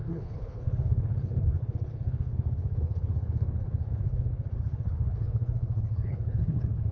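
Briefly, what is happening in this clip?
Motorcycle engine running steadily under the rider in slow town traffic. Indistinct voices come and go over it.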